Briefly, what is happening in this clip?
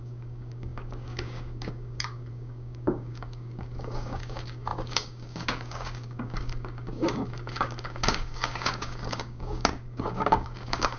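Plastic shrink wrap being torn open and crinkled off a cardboard game box, with scratches and taps of fingers on the box.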